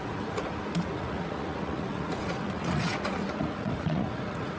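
Handling noise: a plastic grid mounting board knocking and clicking a few times as gloved hands wrap fishing line around a sphagnum-moss ball, the loudest pair of knocks about three and a half seconds in. A steady low hum runs underneath.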